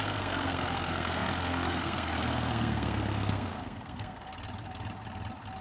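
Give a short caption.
American Legend Cub floatplane's piston engine and propeller running at idle, its engine speed dropping in steps.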